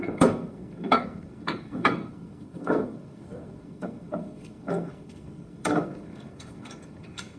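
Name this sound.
pump parts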